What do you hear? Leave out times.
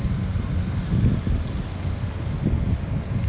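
Wind buffeting the microphone.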